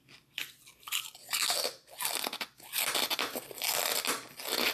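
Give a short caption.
Charcoal being bitten and chewed in the mouth.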